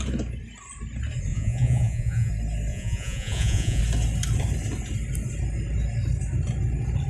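Car engine and road rumble heard from inside the cabin as the car drives along, a steady low drone that swells about half a second in and then holds.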